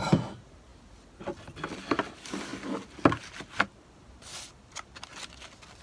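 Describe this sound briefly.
Paper and craft materials being handled on a desk: irregular rustles and scrapes with a few knocks.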